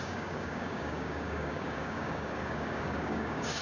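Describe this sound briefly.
A weightlifter's forceful, hissing breaths during a set of barbell bench press reps.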